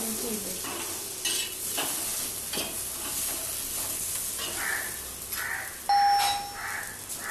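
Sliced capsicum and onion sizzling in hot oil and butter in a pan on a gas stove, stirred and scraped with a spatula in scattered clicks and scrapes. A short metallic ding sounds about five and a half seconds in.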